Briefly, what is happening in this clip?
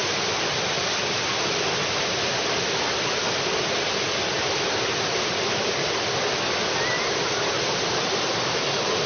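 Waterfall rushing over rock cascades.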